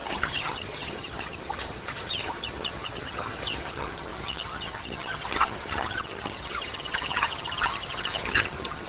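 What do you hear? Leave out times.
Birds chirping and trilling over a steady outdoor hiss, with scattered short splashes from rhesus macaques wading in a shallow pool. A quick rapid trill comes and goes several times.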